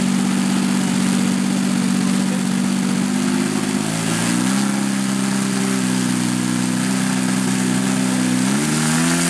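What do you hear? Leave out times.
Engine of a large-scale Extra 330SC model aerobatic plane idling steadily on the ground.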